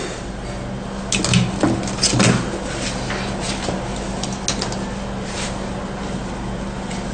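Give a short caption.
A few scattered light knocks and clicks of kitchen containers and utensils being handled, over a faint steady low hum.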